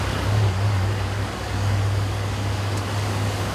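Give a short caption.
Road traffic on a rain-wet road: a steady hiss of tyres and engines.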